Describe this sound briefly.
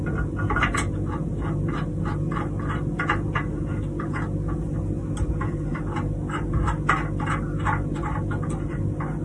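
A hand tool tightening a screw in a wooden tabletop during flat-pack assembly.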